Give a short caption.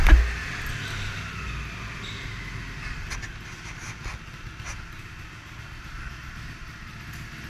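Motorcycle engine running and settling to idle.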